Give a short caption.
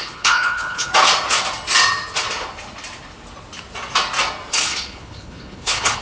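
Steel scaffold frames and tubes clanking and knocking together as they are handled and fitted.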